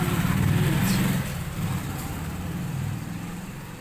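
A motor vehicle engine running past, swelling about a second in and then fading.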